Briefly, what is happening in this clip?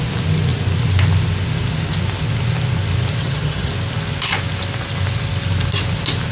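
Sinigang broth with fish boiling in a wok, a steady bubbling and low rush.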